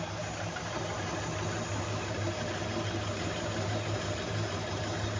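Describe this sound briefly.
Electric drill driving a honey extractor's spinning basket of frames.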